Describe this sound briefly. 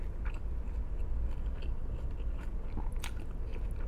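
Close-up mouth sounds of a person eating, with irregular chewing, small wet clicks and light crunches.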